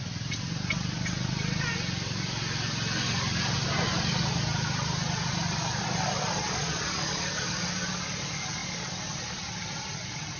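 A motor vehicle's engine idling with a steady low hum, growing a little louder toward the middle and easing off near the end.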